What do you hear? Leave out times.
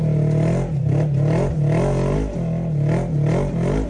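Side-by-side UTV engine revving up and down in repeated throttle blips, with rattling and sharp knocks mixed in.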